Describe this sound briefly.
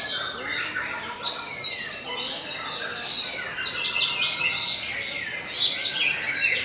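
White-rumped shamas singing in a dense, unbroken chorus of overlapping whistles, trills and harsh notes.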